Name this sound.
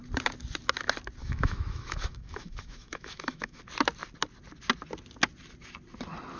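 crinkling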